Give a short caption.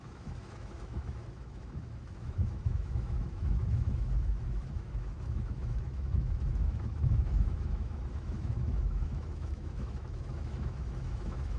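Rain falling on a car's windshield and roof, heard from inside the cabin while driving, with low road and engine noise beneath.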